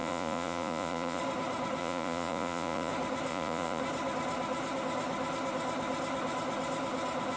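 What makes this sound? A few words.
diesel engine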